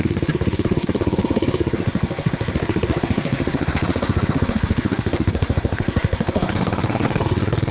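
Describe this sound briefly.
Dirt bike engine running steadily.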